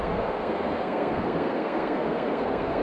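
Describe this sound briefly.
Shallow river running over a stony bed, a steady rush of water over the rocks.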